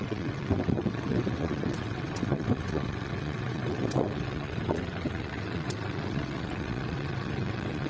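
A wooden fishing boat's engine running steadily under way, with a rushing noise over it.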